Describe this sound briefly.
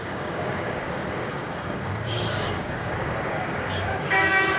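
Busy city road traffic with vehicles honking.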